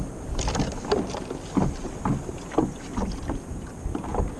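Small waves slapping and gurgling against a kayak's hull, about twice a second, over a low rumble of wind on the microphone.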